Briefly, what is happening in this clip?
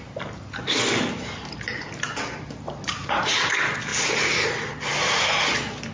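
Eating sounds of a man biting and chewing a soft braised pork elbow held in his hands, with the chewing and mouth noises coming in irregular bursts. Now and then there are small clinks of dishes.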